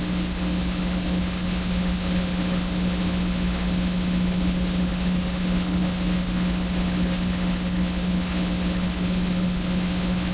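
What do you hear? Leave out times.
Steady electrical mains hum on a blank stretch of videotape: a low buzz with several fainter steady tones above it, over faint tape hiss.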